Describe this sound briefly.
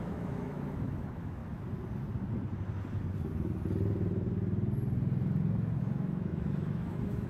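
City street traffic: cars and a bus running past close by, a continuous low engine and tyre rumble that swells several times as vehicles go by.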